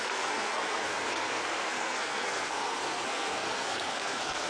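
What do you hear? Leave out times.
Fast-moving floodwater rushing past, a steady, even hiss of water.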